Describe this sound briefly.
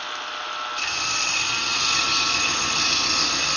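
Ryobi 18V cordless power file, a narrow half-inch belt sander, running on high speed and sanding the edge of a 2x4. The motor whines up to speed, and the sound grows louder as the belt meets the wood.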